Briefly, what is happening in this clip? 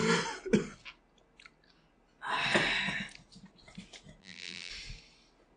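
A person coughs while chewing raw lemon.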